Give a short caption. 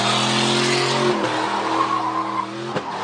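Turbocharged 5.4-litre V8 of a 2003 Ford F-150 held at high revs during a burnout, with the rear tyres spinning and squealing.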